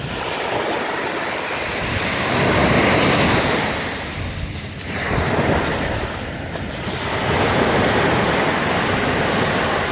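Ocean surf washing up the shore, swelling and ebbing twice, with wind buffeting the microphone.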